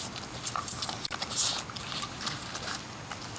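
French bulldog biting and chewing an apple core held in a hand: irregular crunches and clicks of teeth on apple, with a longer hissy burst at the start.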